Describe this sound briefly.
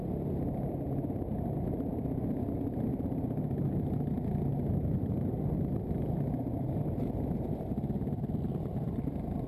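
Dirt bike engine running continuously under riding load, its pitch rising and falling as the throttle is opened and closed.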